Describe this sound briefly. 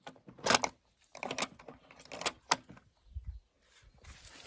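Die-cast toy cars being handled on a wooden ramp.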